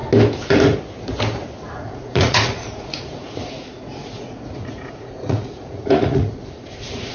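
A few short knocks and taps from a rotary cutter and a clear plastic ruler being handled and set down on a cutting mat. There is a cluster of taps at first, the loudest knock about two and a half seconds in, and a few faint ones near the end.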